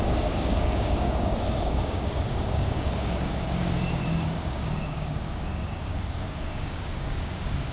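Steady low rumble of city street traffic, with three short high beeps about half a second apart around the middle.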